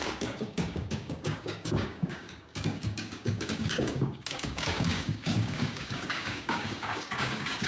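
A dog going down hardwood stairs: a quick, uneven run of claw clicks and paw knocks on the wooden steps, growing somewhat louder near the end.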